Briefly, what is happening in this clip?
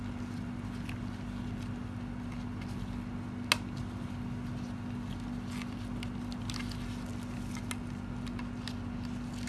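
A steady low hum under faint rustles and small ticks as gloved hands fold and roll a thin lumpia wrapper.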